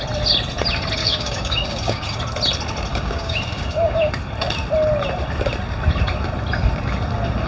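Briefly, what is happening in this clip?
Several birds chirping and calling: many short high chirps, along with repeated lower, curving calls scattered through the whole stretch, over a steady low background hiss.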